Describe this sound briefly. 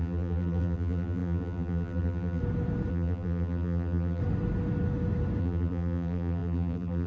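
Airbus A319 cabin noise on approach: a steady deep rumble of the jet engines and rushing air, with a thin steady whine over it.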